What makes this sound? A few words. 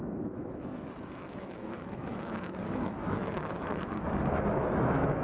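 jet engine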